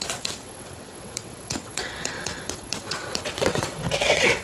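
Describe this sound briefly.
Scissors snipping close to the microphone, as if cutting bangs: many sharp, irregular snips, some in quick runs.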